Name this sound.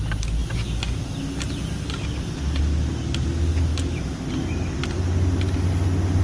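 engine rumble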